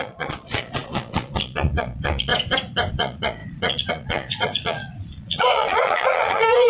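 Aseel chickens clucking in a fast, steady run of short calls. About five and a half seconds in, a rooster crows once, briefly and loudly.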